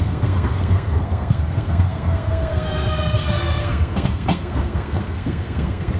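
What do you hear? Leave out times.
Trenitalia regional train of Media Distanza coaches, worked by an E.464 electric locomotive, rolling past at close range. It grows steadily louder as it nears, with fast clickety-clack of wheels over rail joints.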